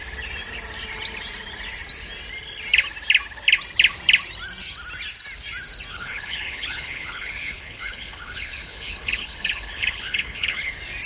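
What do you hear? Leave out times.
Songbirds singing and calling over a steady, fast chirping of insects.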